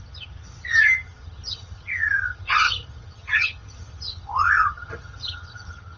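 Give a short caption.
Birds chirping.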